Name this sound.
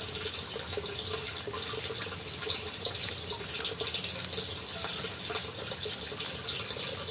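hiss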